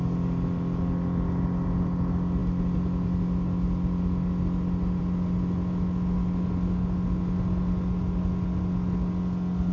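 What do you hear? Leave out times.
Small boat's engine accelerating.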